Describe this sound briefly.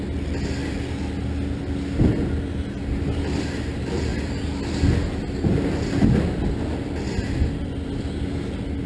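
Stock Traxxas Slash RC trucks racing on an indoor dirt track.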